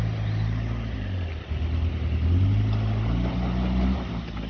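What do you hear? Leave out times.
Troller 4x4 off-roaders crawling a rocky dirt trail.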